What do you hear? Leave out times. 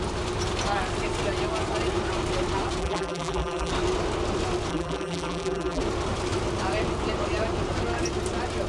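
Tour boat's engine running with a steady drone.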